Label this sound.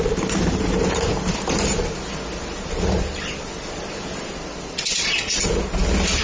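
budgerigar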